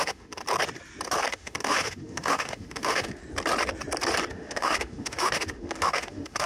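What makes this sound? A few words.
snowshoe footsteps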